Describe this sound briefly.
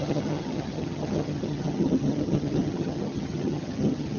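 Thunderstorm: long rolls of thunder rumbling in waves over steady rain.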